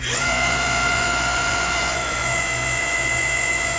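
Hydraulic pump of a tractor splitting stand starting up and running with a steady high whine. It is the power unit driving the stand's rams as the valve levers are worked to roll the tractor halves apart.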